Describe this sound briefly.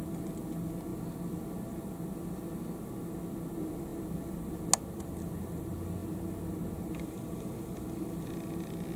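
Steady low rumbling hum, with a few sharp clicks scattered through it.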